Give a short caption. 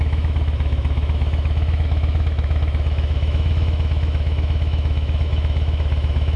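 Harley-Davidson V-twin motorcycle engine idling steadily, just started.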